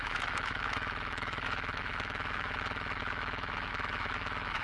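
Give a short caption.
BMW R1200GS Adventure's flat-twin engine running on the move, its pitch rising and falling with the throttle, under heavy wind noise on the microphone.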